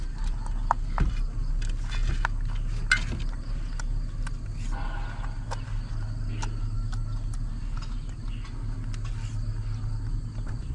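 Baby macaque eating watermelon from a metal tray: wet chewing and lip-smacking with scattered sharp clicks, over a steady low hum.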